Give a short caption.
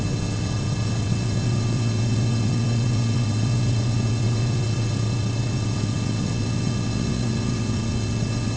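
Steady electrical mains hum with faint hiss, unchanging throughout.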